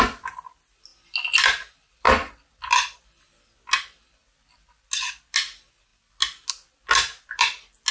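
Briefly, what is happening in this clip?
Metal spoon and chopsticks clinking and tapping against ceramic bowls, and bowls being set down on a table, in many short separate clinks and knocks.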